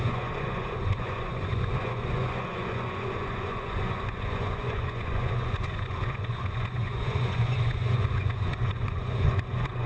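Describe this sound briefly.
Stock race car engine running hard under racing load, heard from a camera on the car's hood: a loud, continuous engine drone that swells and eases in level as the car works through the oval's turns.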